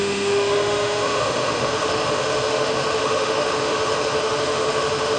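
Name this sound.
extraction vacuum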